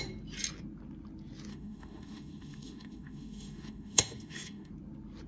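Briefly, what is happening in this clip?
A metal fork clinking against a glass dish and a china plate while moving and picking up melon pieces.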